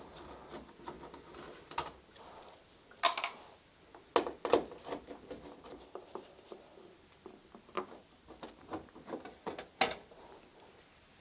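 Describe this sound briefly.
A hand screwdriver undoing the screws on a tumble dryer's sheet-metal back panel and heater cover: scattered small clicks, scrapes and taps of screws and metal.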